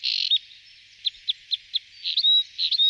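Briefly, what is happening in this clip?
Small songbird chirping.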